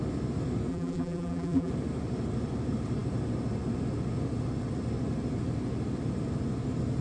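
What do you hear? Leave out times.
A truck running steadily under load as it drives up a mountain grade.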